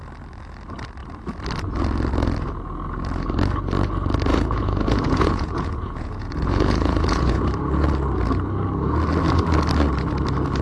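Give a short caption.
Dirt bike engine running under changing throttle as it rides a rough trail, with frequent knocks and rattles from the bumps.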